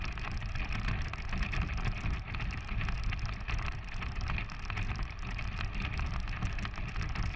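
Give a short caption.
Large electric RC 4x4 truck heard from on board: the motor and gears whine steadily over the rattle of the chassis and the crunch of the tyres on packed snow and slush.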